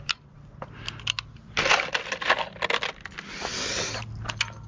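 Loose brass cartridges clinking and rattling as a hand rummages through them in a plastic ammo box. There is a string of small metallic clicks, with two longer spells of rattling about two and four seconds in.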